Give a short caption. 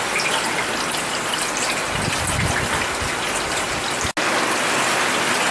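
Steady heavy rainfall pattering down.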